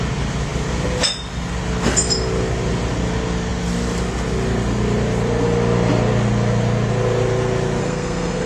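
Steady low mechanical hum, with a sharp clink about a second in and a quick few clinks about two seconds in as hard waste items, glass or metal, knock together during hand sorting.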